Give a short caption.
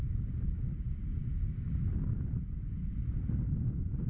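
Wind buffeting the microphone of a camera on a paraglider in flight: a loud, steady low rushing rumble.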